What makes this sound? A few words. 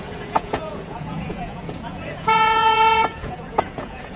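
vehicle horn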